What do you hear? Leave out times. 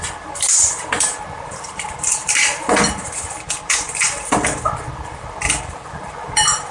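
Kitchen utensils clinking and knocking against stainless steel: a dozen or so short, sharp clicks and clinks at irregular intervals.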